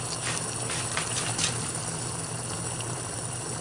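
Water bubbling at a boil that is easing off, in a stainless steel cup heated by a small methanol alcohol stove that is nearly out of fuel: a steady hiss with a few light pops in the first couple of seconds, over a low steady hum.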